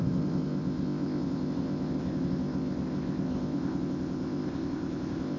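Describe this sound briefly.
Samson Switchblade flying car's engine running at a steady, high rpm during engine tuning.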